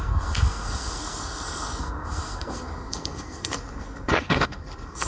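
Handling noise from a handheld camera being swung about: rubbing and rustling with a low rumble near the start. A sharp double knock comes about four and a half seconds in.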